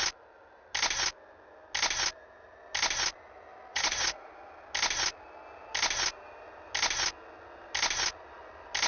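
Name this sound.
camera shutter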